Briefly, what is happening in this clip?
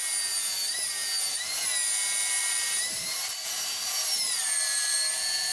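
Homemade table saw running as a board is fed across its blade to cut a slot, a steady high whine whose pitch dips several times as the blade bites into the wood.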